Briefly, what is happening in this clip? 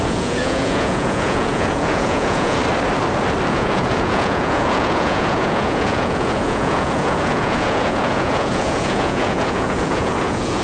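Steady rush of wind and road noise from a moving motorcycle, with the engine note rising and falling now and then.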